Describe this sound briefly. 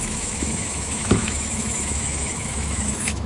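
Metal fidget spinner whirring on its bearing after a flick.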